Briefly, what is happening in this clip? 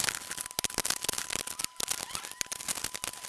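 Plastic packaging rustling and rapid clicks and clatter as small metal castings, brass pieces and steel bars are set down on a metal workbench.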